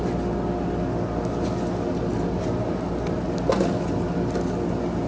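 Electric blower of a coal forge running with a steady hum as it pushes air through the fire, with a couple of light metal clinks near the end.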